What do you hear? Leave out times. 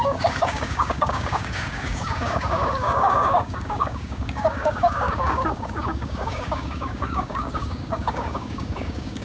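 A flock of hens clucking and calling continuously while they feed. Scattered sharp taps come through.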